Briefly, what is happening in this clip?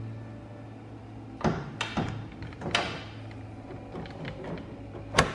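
BMW E46 hood being lowered and pushed shut.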